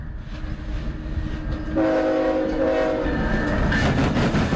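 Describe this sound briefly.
CSX freight train with diesel locomotives approaching and passing close.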